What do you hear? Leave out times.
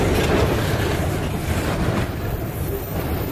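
Freight train hauled by diesel locomotives rolling past, its wheels clicking over the rail joints over a steady rumble.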